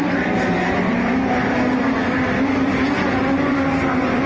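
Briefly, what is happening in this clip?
Speedway race cars running at speed around a dirt oval, a steady loud engine drone whose pitch wavers slightly as they lap.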